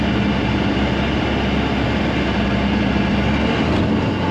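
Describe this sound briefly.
Bristell NG5 light aircraft's piston engine and propeller running at low power as the plane rolls along the runway after landing, heard inside the cockpit. A steady drone.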